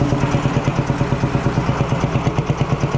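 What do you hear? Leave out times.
Ursus C45 tractor's single-cylinder two-stroke hot-bulb engine running with a steady, rapid thumping beat, heard from the driver's seat.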